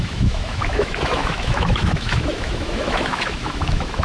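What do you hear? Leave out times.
Double-bladed kayak paddle dipping into the water in alternating strokes, with splashing and water dripping off the blades. Uneven gusts of wind rumble on the microphone.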